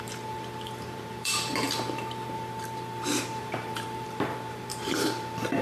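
A spoon clinking and scraping against a ceramic soup bowl while chowder is scooped, with a sharp clink about one and a half seconds in. Soft mouth sounds of eating a spoonful follow near the end, over a faint steady hum.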